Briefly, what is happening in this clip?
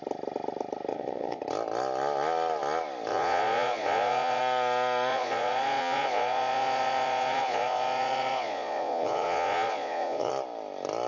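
Gasoline chainsaw cutting wood, its engine pitch dropping and climbing back again and again as the chain loads up in the cut and frees.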